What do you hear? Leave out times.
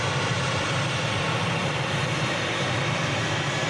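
Airliner jet engines running in a steady roar with a whine over it: a Boeing 737 at takeoff power mixed with the CFM LEAP-1A engines of a taxiing Airbus A320neo, which sound like a little mini triple seven.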